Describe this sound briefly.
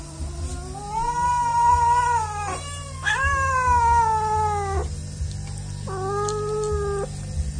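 Domestic cats meowing again and again, hungry and demanding food.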